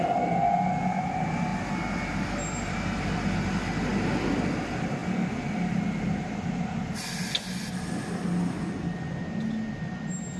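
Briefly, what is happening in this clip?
Glass cutting and breaking table machinery running.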